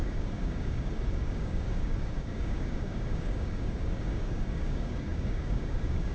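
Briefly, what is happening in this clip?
Steady low rumbling noise.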